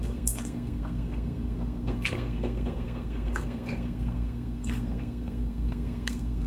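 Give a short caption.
Close-miked eating: creamy fettuccine alfredo noodles being slurped off a fork and chewed, with wet squishing and many short, irregular smacks and clicks.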